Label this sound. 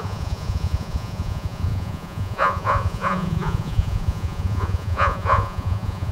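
dog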